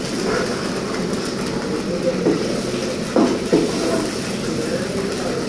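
Kofta curry sizzling and bubbling in a black iron kadai, a steady hiss. A steel slotted spoon stirs it and clinks against the pan a few times, loudest about three seconds in.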